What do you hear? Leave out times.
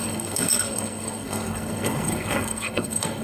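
Metal spoon clinking against a plate and a frying pan while sauce is spooned and the pan is stirred: a few sharp, separate clinks over a faint steady low hum.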